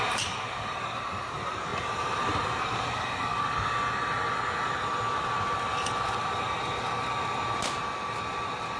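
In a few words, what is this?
heat gun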